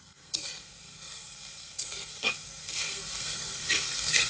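Long steel spatula stirring and scraping leafy greens in a black iron kadai, over a faint sizzle from the hot pan. The strokes start about half a second in, come roughly once a second and grow louder toward the end.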